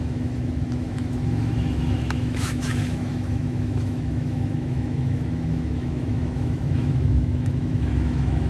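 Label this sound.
parakeet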